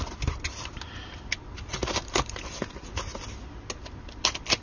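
Cardboard shipping box being handled and cut open with a utility knife: scattered scrapes, rustles and light taps of cardboard, with a few sharper clicks.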